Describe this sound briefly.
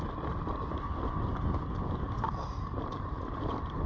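Orbea Wild FS electric mountain bike riding along a leaf-covered dirt trail: tyres rolling over dirt and dry leaves with a steady hum over a low rumble, and wind on the microphone.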